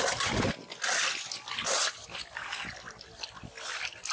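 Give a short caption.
Hands splashing and sloshing through shallow muddy water and scooping mud, groping for fish, in irregular bursts.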